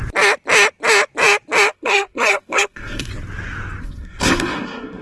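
A run of about eight evenly spaced mallard quacks, roughly three a second, then a single loud shotgun shot about four and a half seconds in.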